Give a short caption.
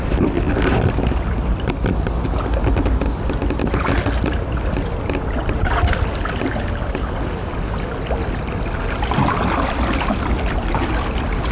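Kayak paddles dipping and splashing as two sit-on-top fishing kayaks are paddled along a slow river, with water sloshing and gurgling.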